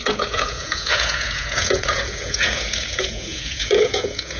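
Rice balls deep-frying in hot oil in an aluminium pot, a steady sizzle, while a slotted metal spoon stirs and turns them, knocking against the pot a few times, loudest near the end.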